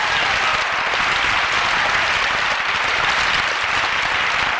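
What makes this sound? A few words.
applause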